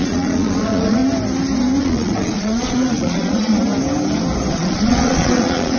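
Several race car engines running together, their pitches rising and falling against one another.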